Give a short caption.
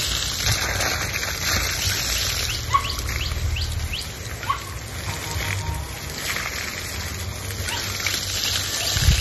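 Outdoor rural ambience.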